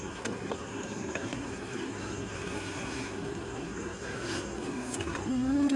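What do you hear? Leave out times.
Wooden spatula clicking and scraping against a metal wok full of cooked snails as they are picked out to eat, with a few short scraping hisses.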